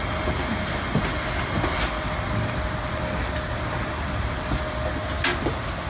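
Steady low room hum with a faint steady tone, broken by a few light clicks about one, two and five and a half seconds in.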